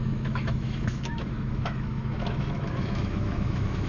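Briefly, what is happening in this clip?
Tractor engine running steadily under load while pulling a four-furrow plough.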